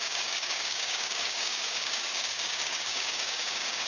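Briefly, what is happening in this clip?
Steady splashing hiss of a narrow stream of water falling into a shallow pool, an artificial waterfall.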